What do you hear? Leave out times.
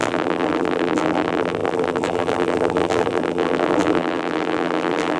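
Class 43 HST power car's diesel engine running steadily at a standstill beside the platform, a steady hum with a whine, over the hiss of heavy rain, ready to depart.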